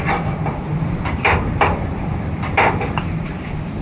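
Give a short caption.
A few light clicks and taps of a small metal hydraulic thermal relief valve being handled and fitted with O-rings.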